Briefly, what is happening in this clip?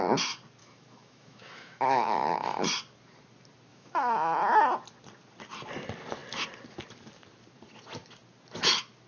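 Pomeranian vocalizing to get her ball thrown.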